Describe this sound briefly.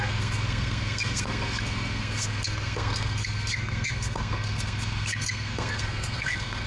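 Tennis rally on an outdoor hard court: sharp racket strikes and ball bounces with sneakers squeaking on the court surface, over a steady low hum.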